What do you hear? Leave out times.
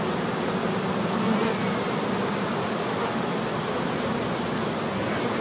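A swarm of honey bees buzzing in a faint, steady hum.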